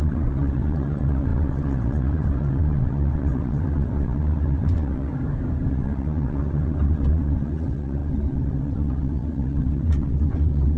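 Car cabin noise while driving: a steady low rumble of engine and tyres on the road heard from inside the car.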